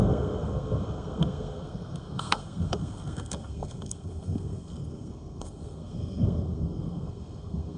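Thunder rumbling, loudest right at the start and fading over a few seconds, then swelling again about six seconds in. Scattered sharp ticks sound over it.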